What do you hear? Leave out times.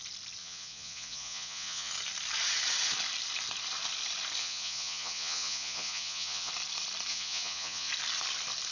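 Hot oil sizzling around a whole stuffed mullet frying in a pan.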